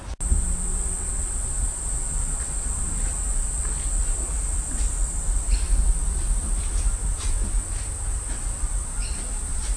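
Insects droning steadily in one high, unbroken note, starting after a brief cut in the sound about half a second in, over a constant low rumble. A few faint clicks are scattered through.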